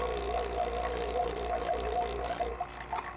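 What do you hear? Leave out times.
Two-stage JB DVM-142JB vacuum pump running a test pull-down toward deep vacuum, in the low hundreds of microns.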